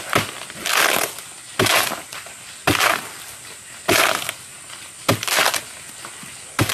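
A machete chopping repeatedly into the soft, rotting pith of a felled sago palm trunk. There are about seven blows, roughly one a second. Each is a sharp crack followed by a short crunching rasp as the fibrous wood splits apart.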